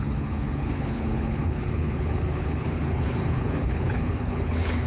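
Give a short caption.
A vehicle's engine and road noise heard from inside the cabin while driving. The sound is steady, with the engine note drifting slowly up and down.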